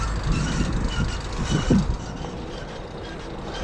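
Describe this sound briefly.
Bicycle ride with a slack drive chain.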